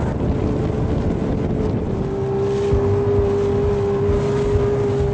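Motorboat engine running at a steady speed with an even drone.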